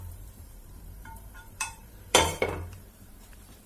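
Metal clinks and knocks of a nonstick frying pan being handled on a gas stove's grate: a knock at the start, a few small ringing clinks, then a louder knock about two and a half seconds in.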